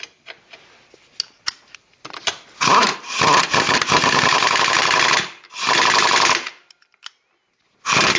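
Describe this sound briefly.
Ingersoll Rand 2235TiMAX half-inch air impact wrench hammering on a dirt bike axle nut in short bursts, with no power, which the owner blames on a restrictive air fitting starving it of air.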